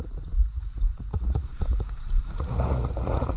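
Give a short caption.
Wind rumbling on the microphone over river water sloshing close by, with scattered small knocks.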